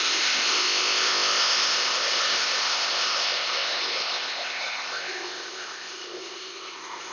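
Plunge router with a 1/4-inch spiral bit spinning up, its whine rising quickly at the start, then running steadily as it cuts the shallow first pass of a groove in a wood panel. The noise eases a little in the second half.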